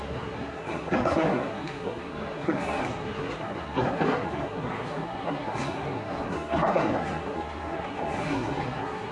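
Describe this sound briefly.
Aizu Railway 6050 series electric train running at speed, heard from inside the carriage.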